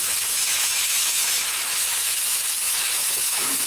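Burning fireworks wick with a steady, high hiss, its sparks spitting as it creeps toward the fireworks it is lighting.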